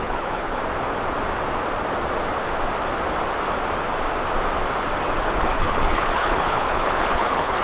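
Steady rushing background of a spruce forest, with a few faint, high, short peeps from a small bird every second or two.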